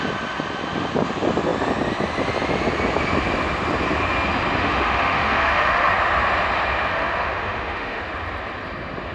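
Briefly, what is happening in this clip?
Airbus A320-214 jet airliner's twin CFM56 turbofans at takeoff thrust during the takeoff roll.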